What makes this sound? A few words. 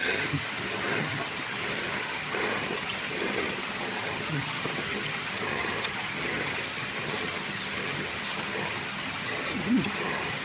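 calf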